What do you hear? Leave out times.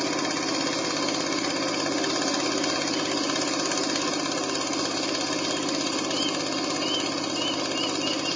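A small boat's engine chugging steadily, slowly growing fainter as the boat moves off across the water.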